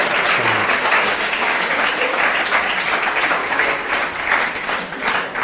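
Studio audience applauding a guest's entrance, the clapping thinning into more scattered separate claps near the end.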